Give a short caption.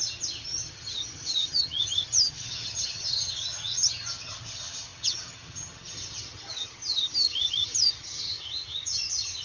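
Double-collared seedeaters (coleiros) chattering and singing together.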